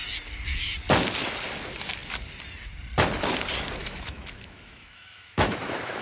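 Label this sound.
rifle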